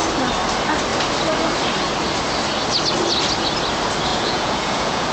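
Steady outdoor background hiss with faint bird calls, including a few short high chirps about three seconds in.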